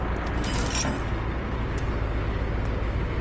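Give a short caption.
Case Vestrum CVX tractor's diesel engine running steadily, powering a Holzknecht HS850 cable winch, with scattered light clicks and rattles.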